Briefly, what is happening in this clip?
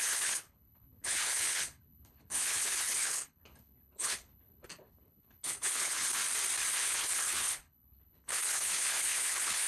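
Cordless ratchet whirring in repeated short bursts.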